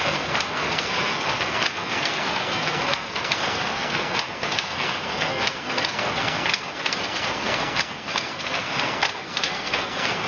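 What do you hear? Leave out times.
Power looms running in a weaving shed, several machines together making a steady, dense mechanical clatter of rapid knocks.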